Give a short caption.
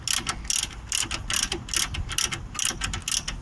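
Hand ratchet wrench clicking as it winds in the brake caliper bridge bolts.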